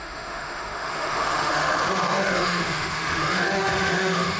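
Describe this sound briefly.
Quadcopter's four SunnySky A2212 brushless motors and 10-inch propellers hovering.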